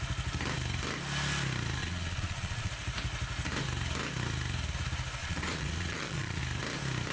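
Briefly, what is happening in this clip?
Honda Click 125i scooter's single-cylinder 125 cc engine revved in repeated blips through an aftermarket MT8 racing pipe with a titanium tip, with its rear wheel spinning freely on the centre stand.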